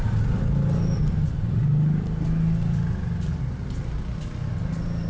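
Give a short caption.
Motor vehicle engine rumble, slowly fading away.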